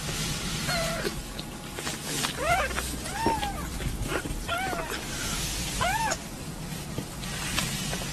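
Very young kittens mewing: about five short, high-pitched mews, each rising and then falling in pitch, spread over a few seconds.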